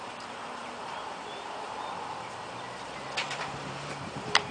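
Steady open-air background noise, then several sharp knocks in the last second and a half, the loudest just before the end.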